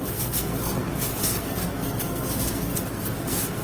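Thin plastic grocery bag crinkling and rustling as a stiff plastic burnisher pushes and scrapes it down between a helmet's foam liner and its shell. The scratches come irregularly, several to the second.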